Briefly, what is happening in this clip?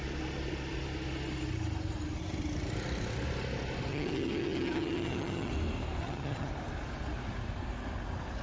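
Road traffic moving off: car engines idling and pulling away.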